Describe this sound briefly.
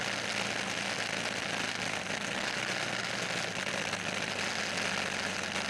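An engine running steadily with a loud, rushing noise.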